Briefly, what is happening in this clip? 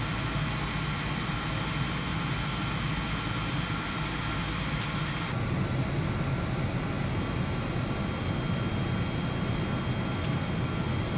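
Steady jet engine and airflow noise heard inside the cabin of a Boeing 777-200 airliner: a deep rumble under an even hiss, with a few faint steady whines.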